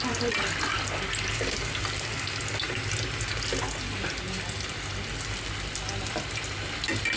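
Pastry rolls deep-frying in hot oil in a kadhai: a steady crackling sizzle, with a few sharp clicks and knocks as a slotted metal spoon lifts the golden rolls out of the oil.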